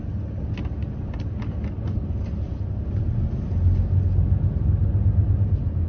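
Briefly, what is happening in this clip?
Cabin noise inside a moving KiHa 85 series diesel railcar: a steady low rumble of its Cummins diesel engines and wheels on the rails.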